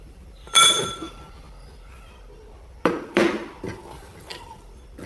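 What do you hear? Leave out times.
Kitchenware clinking and knocking as spice containers and utensils are handled and set down: several short separate knocks.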